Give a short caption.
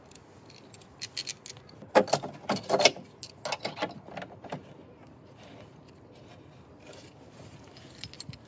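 Wooden slats of a slatted raft deck clattering and knocking against each other and the hull frame as the deck is laid down.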